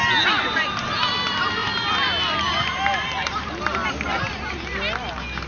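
Several voices calling and shouting over one another, many of them high-pitched children's voices, with a long drawn-out call about a second in.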